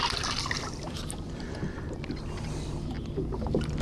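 A small hooked bass splashing at the water's surface beside a boat for the first moment, then low water noise, with a few short knocks about four seconds in as the fish is swung aboard.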